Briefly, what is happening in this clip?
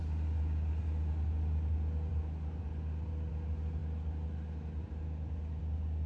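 Coaches of an electric-locomotive-hauled Indian Railways passenger train rolling past close by.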